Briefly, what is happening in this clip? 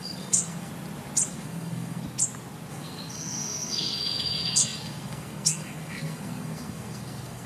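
Birds chirping.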